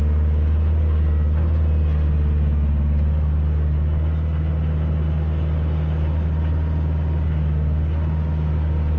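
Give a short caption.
Kioti DK40se compact tractor's diesel engine running at a steady speed while it works the loader-mounted root rake through the soil. A deep, even drone.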